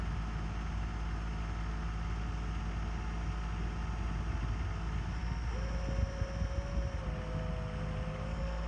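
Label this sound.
boat motor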